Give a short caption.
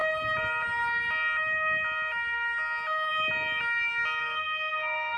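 Two-tone police siren of Carabinieri patrol cars, alternating steadily between a high and a low note.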